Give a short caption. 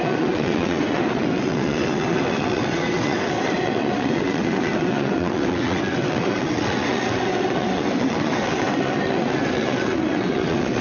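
Double-stack container well cars of a freight train rolling past: a steady, loud rumble of steel wheels on rail, with clacking over the rail joints.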